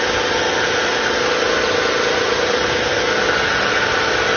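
Corded electric hedge trimmer running steadily, its motor and reciprocating blades giving an even buzzing hum.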